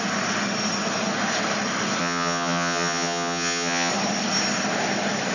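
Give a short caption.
Puma HC.1 helicopter's twin turboshaft engines and main rotor running steadily on the ground before take-off. A constant high turbine whine sits over the rotor and engine noise.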